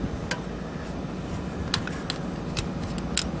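A wrench loosening the cam chain tensioner lock bolts on a Honda XL250 engine: about five small sharp metal clicks and ticks, the loudest a little before the end.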